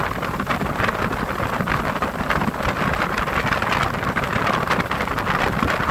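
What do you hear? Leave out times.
Motorboat under way: a steady rush of wind and water over the engine's drone.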